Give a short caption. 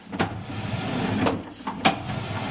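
Sewer inspection camera's push cable being pulled back out of the drain line: an irregular run of clicks and knocks over a rattling, scraping noise.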